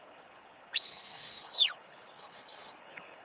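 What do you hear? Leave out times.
Shepherd's whistle commands to a Border Collie working sheep.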